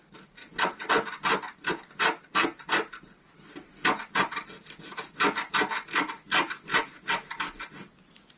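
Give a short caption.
Wooden stylus scratching the black coating off a scratch-art card in quick, short strokes, in several bursts broken by brief pauses.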